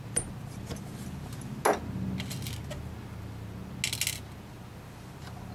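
Sharp metallic clicks from a hand push-pin tool driving track pins through model railway track into cork underlay, a light click then a louder one about two seconds in, followed by a brief clatter of small clicks around four seconds in.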